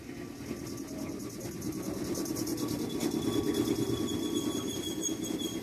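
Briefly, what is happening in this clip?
Meitetsu 6000 series electric train pulling into a station.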